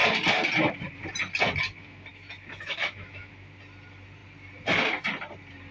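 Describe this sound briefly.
Bricks and masonry clattering and crashing down as a JCB backhoe loader's bucket breaks apart an old brick wall. The crashes come in bouts.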